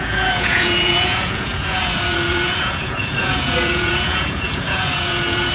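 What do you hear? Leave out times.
Children's electric ride-on toy car in its dancing mode: its small drive motors and plastic wheels rumble steadily over brick paving.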